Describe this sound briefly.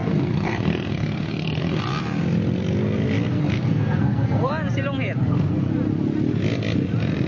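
Dirt bike engines running and revving as they pass, the pitch rising and falling several times over a steady rumble, with crowd voices mixed in.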